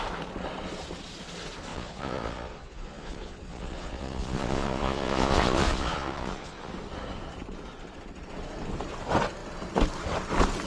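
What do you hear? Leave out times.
Mountain bike descending a dirt forest trail: a steady rush of tyres on dirt and wind over the camera, with frequent sharp knocks and rattles as the bike hits roots and bumps.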